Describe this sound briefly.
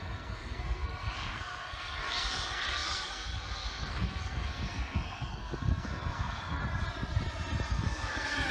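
Engine whine of a radio-controlled Super Galeb G4 scale jet model flying overhead, its pitch rising and falling several times as the model passes and turns.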